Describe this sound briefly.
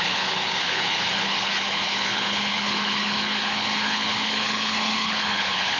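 2022 Honda Civic Si's 1.5-litre turbocharged four-cylinder running on a chassis dyno during a pull, its pitch climbing slowly and steadily under load.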